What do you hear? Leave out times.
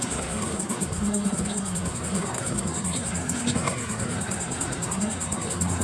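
Honeybees buzzing around an open hive: a steady low hum. A high, fast-pulsing insect trill sounds behind it.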